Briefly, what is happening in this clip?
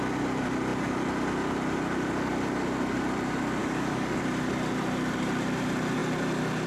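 Small engine of a forestry monorail carrier running steadily as the carrier moves along its steel rail, a constant drone with no change in loudness.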